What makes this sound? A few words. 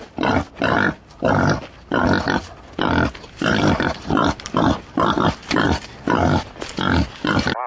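wild boar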